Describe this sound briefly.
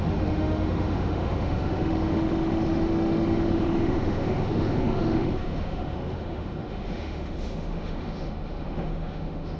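WSK Mielec SWT 11/300/1 six-cylinder diesel of a Jelcz 120M city bus, heard from inside the passenger saloon as the bus drives. Its note rises steadily under acceleration and drops back at each shift of the four-speed FPS Tczew automatic gearbox.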